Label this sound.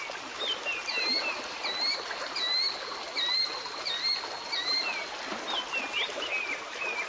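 birds and stream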